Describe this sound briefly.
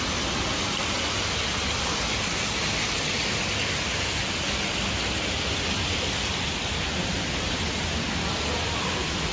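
Steady hiss of splashing water from indoor fountains pouring into a pool.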